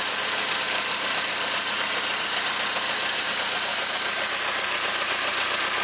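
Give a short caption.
Perkins 1104D four-cylinder turbocharged diesel engine running steadily after an overhaul, on a newly fitted Bosch fuel pump. A thin, steady high whine runs along with the engine noise.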